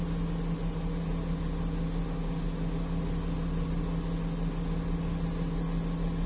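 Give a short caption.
Don Roque 150 combine harvester's diesel engine running steadily at low speed as the machine is eased slowly backwards, with a steady hum.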